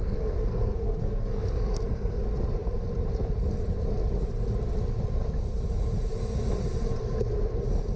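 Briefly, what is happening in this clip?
Wind rushing over a GoPro camera on a bicycle ridden at racing speed, a steady loud rumble, with a few faint clicks.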